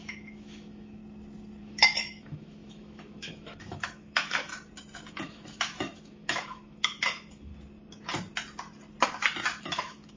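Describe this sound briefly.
Kitchen utensil sounds: a spoon scraping and tapping coarsely ground onion and green chilli out of a steel mixer jar into a steel bowl, in quick clusters of knocks.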